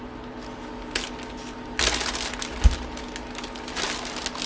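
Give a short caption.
Jerseys in clear plastic bags being handled: on-and-off plastic crinkling and rustling, with a few sharp knocks.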